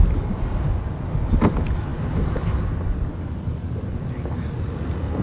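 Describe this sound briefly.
Wind buffeting the microphone, a steady low rumble.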